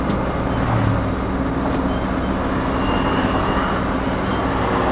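Hino Dutro light truck's diesel engine and road noise, a steady drone heard from inside the cab while driving. The truck's torn exhaust has just been welded.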